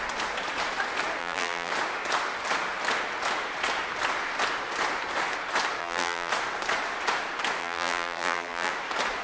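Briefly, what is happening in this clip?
Concert audience applauding.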